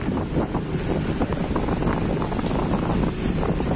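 Wind buffeting the microphone: a steady low rumble broken by many short crackles.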